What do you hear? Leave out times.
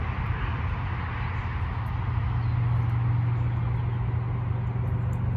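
A steady low machine hum.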